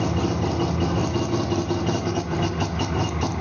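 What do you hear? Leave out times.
Saab 93 F's three-cylinder two-stroke engine idling steadily with a rapid, even beat.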